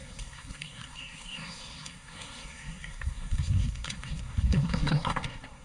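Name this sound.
water splashing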